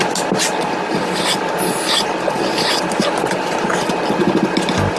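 Soft kitchen handling sounds of striped jack being sliced into sashimi with a knife on a wooden cutting board: scattered light taps and clicks of the blade and fish on the board, with a few brief scrapes.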